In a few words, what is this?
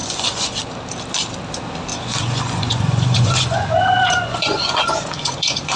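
bangles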